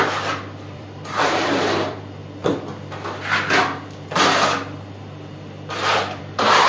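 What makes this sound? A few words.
plastering trowel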